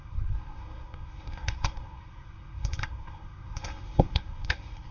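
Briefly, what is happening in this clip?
Computer keyboard typing.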